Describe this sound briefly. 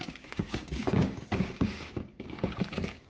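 Cardboard boxes being handled and rummaged through: irregular rustles, scrapes and knocks.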